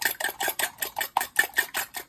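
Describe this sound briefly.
A metal fork beating quickly in a stainless steel mixing bowl, rapid, even strokes of metal clicking and scraping on metal.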